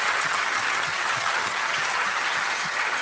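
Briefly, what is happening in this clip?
A congregation applauding: many people clapping together in a steady, even round of applause.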